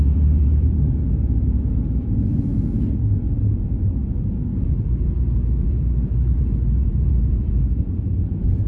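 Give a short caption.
Scania Irizar Intercentury 12.32 coach's diesel engine running, heard from inside the passenger cabin while under way. Its low drone drops and picks up again a few times as the coach slows and pulls away.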